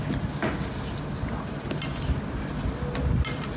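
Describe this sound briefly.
Metal fork clinking against a ceramic plate a few times while eating.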